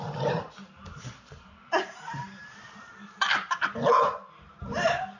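Two dogs play-fighting, barking and yipping in short separate bursts, the loudest barks coming about three and a half to four seconds in.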